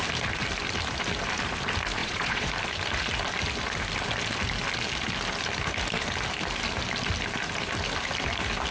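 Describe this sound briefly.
Chicken halves frying in hot oil in a wok over high heat: a steady sizzle with constant fine crackling.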